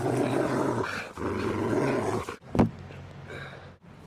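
Dog growling in play, two long growls, then a sharp knock a little under three seconds in.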